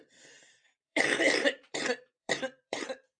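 A person coughing in a fit: a run of about six coughs, the later ones shorter.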